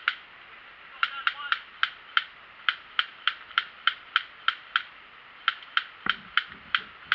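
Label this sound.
airsoft gun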